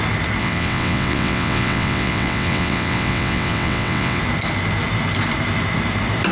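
A steady low motor-like hum with a faint high whine running over it. A light click a little past halfway, then two sharp knocks close together near the end.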